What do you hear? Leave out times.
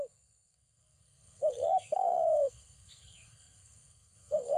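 Spotted dove cooing.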